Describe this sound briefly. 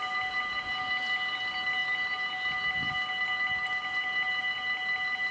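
Dutch automatic level-crossing (AHOB) warning bells ringing fast and without a break as the barriers come down, signalling an approaching train.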